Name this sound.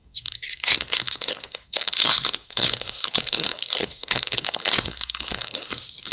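foil wrapper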